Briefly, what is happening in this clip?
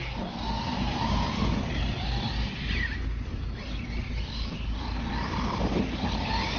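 Arrma Notorious RC stunt truck's brushless electric motor and drivetrain whining in spells as the throttle is applied and released, the pitch rising and falling with each burst of speed.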